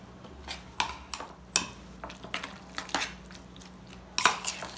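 Metal spoon stirring a thick mix of grated cheese and cream in a ceramic bowl: irregular clinks and scrapes of the spoon against the bowl, with a longer, louder scrape near the end.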